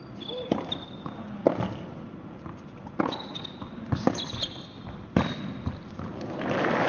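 Tennis ball knocking on an indoor hard court and off rackets, a series of separate sharp knocks with a few short high squeaks between them. Near the end crowd applause swells up.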